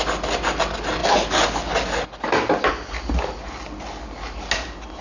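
Drawing strokes scratching on sketchbook paper: irregular rubbing and scratching, louder in the first half and fainter after a short gap, with a couple of light ticks near the end.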